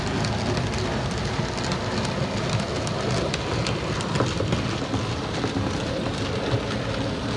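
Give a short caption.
Model steam locomotive and coaches running along model railway track: a faint steady rumble with irregular small clicks as the wheels pass over rail joints and points.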